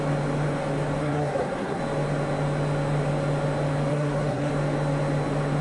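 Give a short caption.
Steady mechanical hum and hiss of a powered-up CNC lathe and shop machinery, with a low drone and a few faint steady tones. No cutting is going on: the toolpath is only being simulated on the control.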